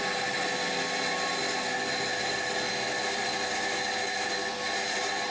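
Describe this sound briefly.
Warco WM180 mini lathe running with a steady whine while it turns the outer diameter of a cast steam-engine flywheel with continuous, no longer interrupted finishing cuts.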